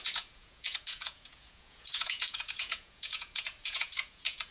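Typing on a computer keyboard in quick bursts of key clicks, with short pauses between them and a dense run of keystrokes in the middle.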